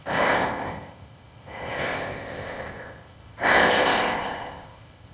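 A person breathing audibly, four long breaths with short pauses between them.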